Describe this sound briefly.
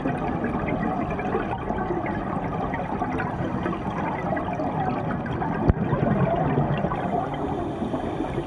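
Underwater bubbling and gurgling of scuba exhaust bubbles from an open-circuit regulator, heard through an underwater camera housing.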